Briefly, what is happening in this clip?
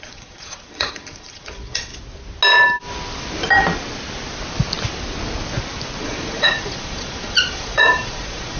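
Metal spoon clinking against a glass mixing bowl: about ten short, ringing clinks scattered unevenly.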